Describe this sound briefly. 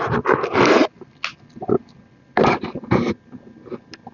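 Hand-handling noises.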